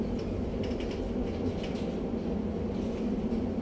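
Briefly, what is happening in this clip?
Running sound inside a moving tram: a steady motor hum with wheel rumble on the rails.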